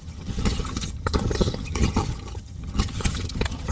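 Irregular crackling and crunching noise over a low rumble that swells about two seconds in.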